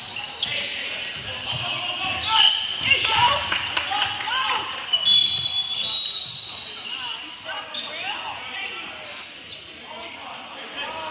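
A basketball being dribbled and bounced on a hardwood gym floor, with sneakers squeaking and players' voices calling out, all echoing in a large hall. A few short high squeaks come about five and a half seconds in.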